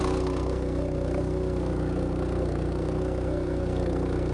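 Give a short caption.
Honda GX200 single-cylinder four-stroke engine on a longtail (ketinting) boat drive, running steadily under way with a wooden jukung boat at speed.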